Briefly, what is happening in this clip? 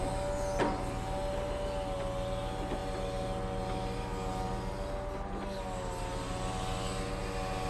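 Scania R580's V8 diesel running steadily while it powers the truck-mounted timber crane.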